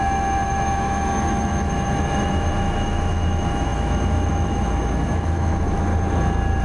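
Cabin noise of an Airbus H160 helicopter in flight: a steady whine from its twin Safran Arrano turboshaft engines and drivetrain over a low, constant rotor rumble, heard from inside the cabin.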